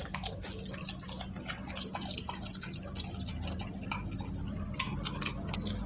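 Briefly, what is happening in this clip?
Crickets trilling steadily as one continuous high chirring. Over it come scattered short clicks and smacks from a pitbull puppy chewing and licking its raw food close to the microphone.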